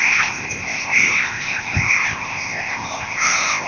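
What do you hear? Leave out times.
Crows cawing repeatedly, many short calls following one another, some overlapping.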